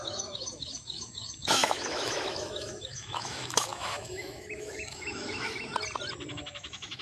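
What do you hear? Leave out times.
Small birds chirping, with several sudden splashes and knocks as a fish shot with a slingshot arrow thrashes at the water's surface.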